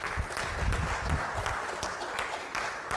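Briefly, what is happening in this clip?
Congregation applauding, with a dozen or so sharp individual claps standing out above the general clapping.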